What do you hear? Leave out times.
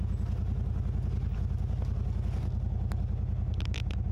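CFMOTO ZFORCE 950 HO side-by-side's V-twin engine running steadily at low speed.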